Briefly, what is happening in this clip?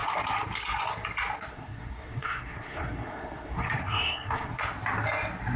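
Irregular small clicks and taps of a screwdriver working screws and parts on a laptop motherboard.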